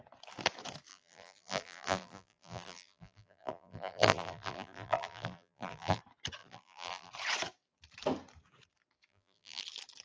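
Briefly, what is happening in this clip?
Panini Mosaic trading-card blaster box being torn open and its foil card packs pulled out and handled: a run of short, irregular tearing, crinkling rustles of plastic wrap, cardboard and foil.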